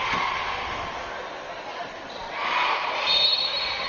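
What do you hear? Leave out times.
Basketball game sounds in a gym: a basketball bouncing on the hardwood court amid the mixed voices of players, benches and spectators.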